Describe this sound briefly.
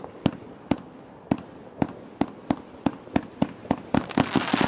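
Röder 'Let's Fetz' 146-shot compound firework cake firing.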